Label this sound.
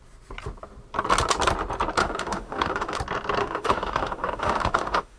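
die-cutting machine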